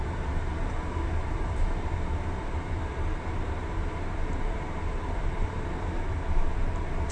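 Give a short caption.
Toshiba passenger elevator car travelling up one floor, with a steady low hum of the ride.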